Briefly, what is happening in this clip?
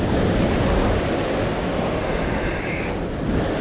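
Surf breaking over a rock ledge, with wind buffeting the microphone; a steady, loud wash of noise.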